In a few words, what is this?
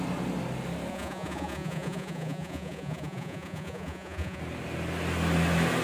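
mechanical hum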